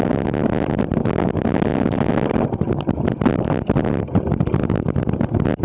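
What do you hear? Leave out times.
Wind buffeting the microphone of a camera mounted on a cyclocross bike, over the rumble of tyres on a sandy dirt track and a constant rattle of many small knocks.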